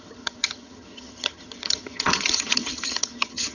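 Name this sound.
plastic bag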